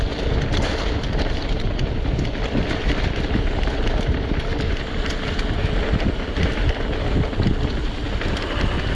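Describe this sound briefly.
Wind buffeting the microphone of a rider-worn action camera on a moving mountain bike, with the bike's tyres and frame rattling and clicking over the trail.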